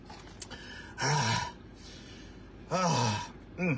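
A man's breathy groans, three short ones, each sliding down in pitch, the second the loudest: a reaction to the burn of very spicy hot chicken.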